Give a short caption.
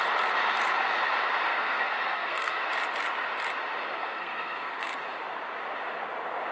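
A JR East 205 series (600 subseries) eight-car electric train running past.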